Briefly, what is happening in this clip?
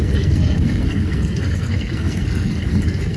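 Steady rain falling and dripping.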